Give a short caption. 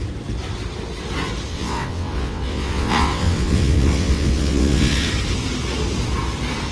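Loaded rapid-discharge coal cars of a freight train rolling past, a steady rumble of steel wheels on rail with scattered clicks and clacks.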